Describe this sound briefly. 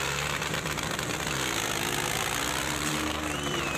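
Preet 955 tractor's diesel engine revving hard under load, its pitch rising and falling repeatedly.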